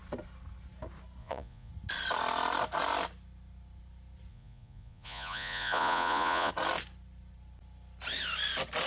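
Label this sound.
cordless drill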